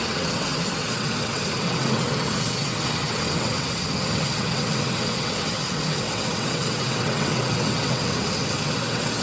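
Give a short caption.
Kazan Ansat helicopter's twin Pratt & Whitney Canada PW207K turboshaft engines running at ground idle with the rotor turning. It makes a steady high turbine whine over a low rotor hum.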